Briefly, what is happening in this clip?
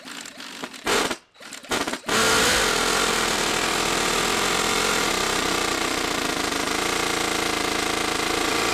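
Twin-rotor model Wankel rotary engine, built from two O.S. 49-PI II glow engines, being cranked by an electric drill. It fires in short bursts of rapid popping and stalls several times.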